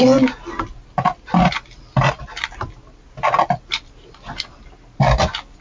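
Hot-glue gun and cardboard being handled on a craft table: a scattering of short, irregular clicks and taps, with a brief wordless voice sound at the very start.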